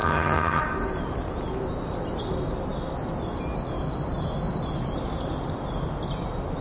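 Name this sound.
outdoor ambience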